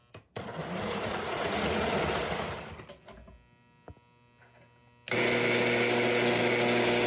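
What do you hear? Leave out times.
Lionel 3656 stockyard corral's vibrator mechanism buzzing loudly as it shakes the plastic cattle figures along. It runs in two spells.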